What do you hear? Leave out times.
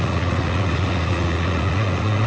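Diesel engines of corn-harvest machinery (a Case combine harvester and tractor) running close by, a loud, steady low drone that holds level throughout.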